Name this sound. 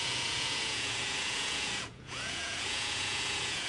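electric drill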